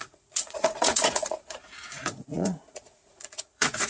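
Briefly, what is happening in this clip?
Irregular clicks and taps of a small screwdriver turning screws back into the black plastic housing of a Mercedes PSE central-locking pump, with the plastic parts knocking as they are handled.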